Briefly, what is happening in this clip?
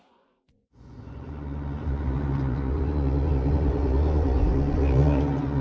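M4 Sherman tank driving, its engine running with a steady low drone.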